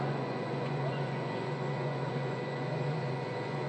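Factory hall ambience: a steady low machinery hum with faint voices, and one sharp knock near the end.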